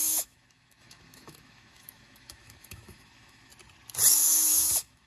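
Cordless drill/driver backing out screws. One run of its motor cuts off about half a second in, and a second run of just under a second comes about four seconds in, with faint handling clicks between.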